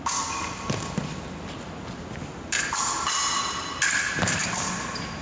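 Steel foil blades striking each other about four times, each contact ringing briefly, with thuds of footwork and lunges on the floor.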